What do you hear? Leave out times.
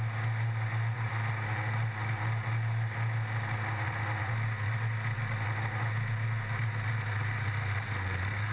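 Small two-stroke nitro engine of a 1/8 RC buggy, an HPI Trophy 4.6 with a Picco .28, idling steadily with the car standing still.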